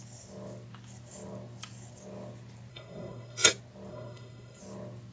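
A faint low hum that pulses about twice a second, with one sharp click about three and a half seconds in as a small object is set down on the paint-spattered painting table.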